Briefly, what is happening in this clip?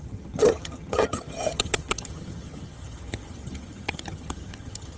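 Wood campfire crackling and popping.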